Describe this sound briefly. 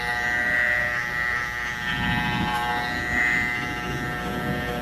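Electric hair clipper buzzing steadily as it trims short hair at the back of the head and neck.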